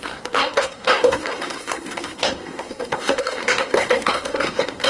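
Flat-blade screwdriver prying the plastic clips of a Dyson V6 cyclone filter unit's mesh sieve: many irregular clicks and scrapes of metal on plastic.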